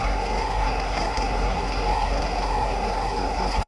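Steady hiss and low hum with a faint constant tone, the noise of an old film soundtrack under the opening titles. It cuts off suddenly just before the end.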